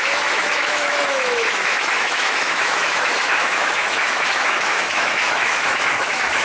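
Audience applauding steadily at the end of a dance performance.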